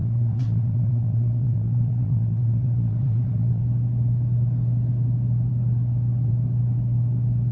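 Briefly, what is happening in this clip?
Steady low electrical or motor hum that runs unbroken.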